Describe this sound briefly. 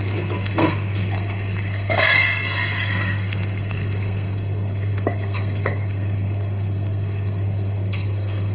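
Taro-leaf rolls sizzling gently in oil in a pan.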